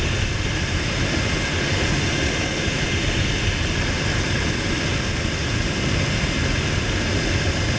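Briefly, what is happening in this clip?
Cabin noise inside an AW101 Merlin rescue helicopter in flight: a steady drone with several high gearbox whine tones.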